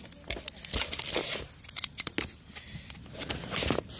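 Camera handling noise: irregular sharp clicks and knocks with rustling of cloth and plastic as the camera is moved about against clothing and a plastic bag, the loudest knock near the end.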